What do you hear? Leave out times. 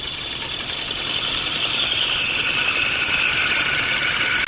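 A turning tool scraping into spinning wood on a woodturning lathe.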